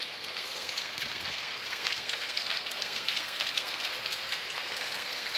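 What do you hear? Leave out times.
Heavy rain falling steadily, an even dense hiss of drops.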